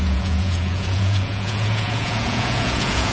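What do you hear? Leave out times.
Road traffic close by.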